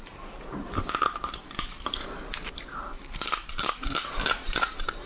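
Close-miked eating of crab: chewing, with sharp cracking clicks as crab shell and leg are bitten, coming thickest from about a second in.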